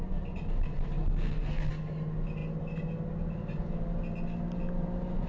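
Heuliez GX 127 city bus's diesel engine idling steadily, with a brief hiss about one and a half seconds in.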